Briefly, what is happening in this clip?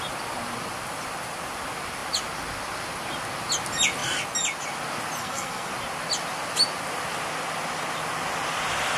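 Outdoor ambience.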